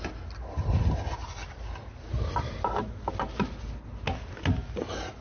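Rubbing and handling noises, with a run of sharp clicks and knocks in the second half.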